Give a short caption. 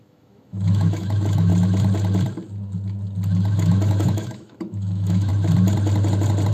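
Singer 216 zigzag sewing machine stitching.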